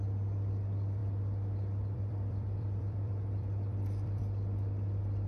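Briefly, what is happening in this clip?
Soft-serve ice cream machine running in freeze mode while dispensing, its compressor and motor giving a steady low hum.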